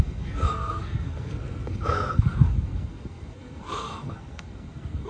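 A man breathing hard while doing burpees: a sharp, forceful exhale about every second and a half, with a few dull thumps from the body landing on the ground.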